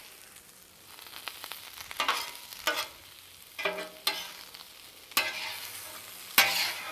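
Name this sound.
griddle frying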